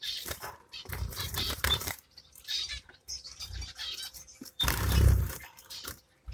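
Caged finches giving a few short, high chirps amid scratching and rustling in the cage, the loudest rustle about five seconds in.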